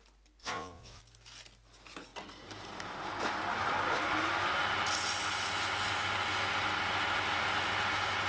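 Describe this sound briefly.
Small metal lathe switched on after a few handling clicks.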